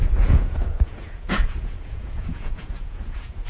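Movement and handling noise: low thuds and rustling, with a sharp click a little under one and a half seconds in, then quieter small knocks.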